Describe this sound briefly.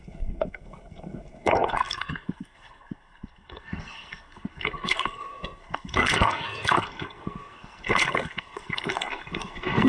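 Water heard through an underwater action camera during a free dive: muffled gurgling with scattered knocks.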